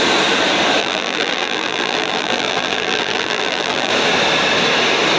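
Train of passenger carriages rolling past at speed: a loud, steady rush of wheels on the rails. A low, steady hum joins near the end.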